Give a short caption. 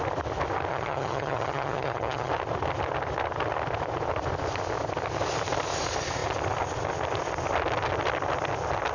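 Steady rush of road and wind noise inside a car's cabin while driving at speed along a highway.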